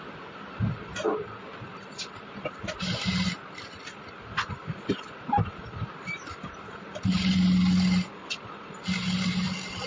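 Sewing machine running in three short runs, the longest about a second, top-stitching along a collar, with a few light clicks between runs.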